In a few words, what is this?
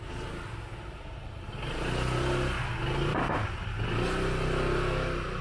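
motorcycle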